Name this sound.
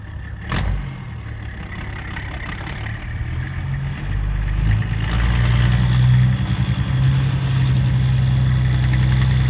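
truck engine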